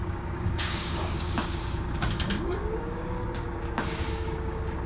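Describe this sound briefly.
Interior sound of a Volvo B12M city bus, with its Volvo DH12 six-cylinder turbo diesel and ZF automatic gearbox running underneath as a low, steady rumble.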